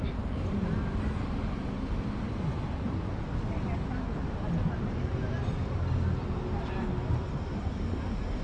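Steady low rumble of city traffic, with a bus engine among it, and faint voices of passers-by.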